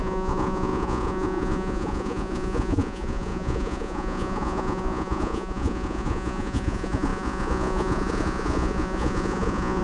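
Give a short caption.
Suzuki Raider R150 Fi's single-cylinder engine running under way, breathing through an open mushroom-type air filter fitted in place of the stock airbox, which adds intake noise.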